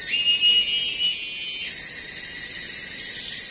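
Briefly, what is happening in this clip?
Forest insects chirring in a steady, high-pitched chorus.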